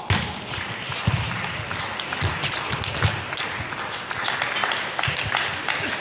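Spectators applauding a point with scattered, uneven hand claps. It starts with a sharp knock about a third of a second in.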